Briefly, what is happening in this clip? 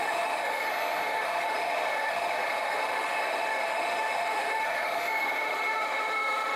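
Sieg SC4 mini lathe running at steady speed with its motor whine while a 2.8 mm drill bit in the tailstock is fed into a brass blank held in a four-jaw chuck.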